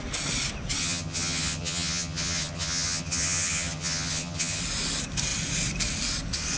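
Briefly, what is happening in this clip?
Aerosol can of 2K clear coat spraying a light coat.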